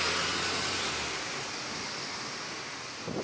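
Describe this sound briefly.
Diesel city bus pulling away and passing close by.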